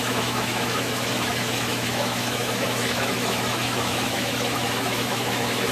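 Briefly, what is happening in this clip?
Saltwater aquarium's circulation running: a steady wash of trickling, pouring water over a low pump hum.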